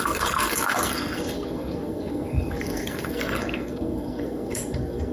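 Shaken margarita poured from a metal cocktail shaker into a martini glass: a splashing stream for about the first second and a half, then a thinner trickle and a few drips.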